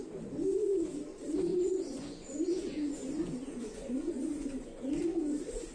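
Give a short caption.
Pigeons cooing again and again, a steady run of low, rolling coos one after another.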